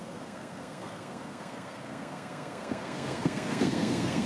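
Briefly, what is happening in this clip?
Heavy shorebreak waves breaking and washing up the sand.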